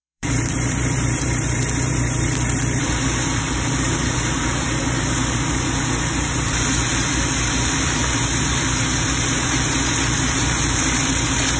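Ground chicken and vegetables frying in a pan, a steady sizzle over a low steady hum, starting suddenly about half a second in.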